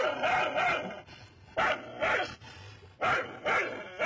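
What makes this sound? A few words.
dog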